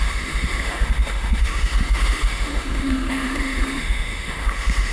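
Dragon boat paddles pulling through the water and water rushing past the hull, with wind buffeting the microphone as a heavy, uneven low rumble. A faint voice holds a call about three seconds in.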